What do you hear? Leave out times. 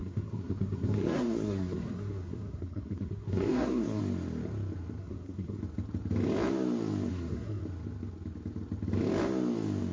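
Full-competition-tuned Kawasaki KLX single-cylinder trail bike engine idling.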